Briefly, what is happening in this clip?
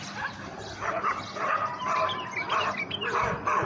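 Trained decoy bulbuls calling from a cage.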